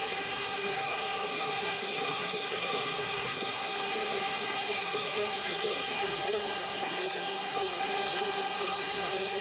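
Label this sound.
freight train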